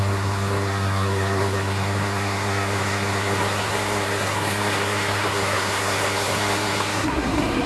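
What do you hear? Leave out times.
Heavy diesel earthmoving machinery, a dozer and dump trucks, running steadily with a deep engine hum.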